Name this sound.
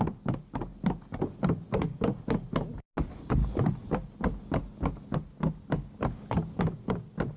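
footsteps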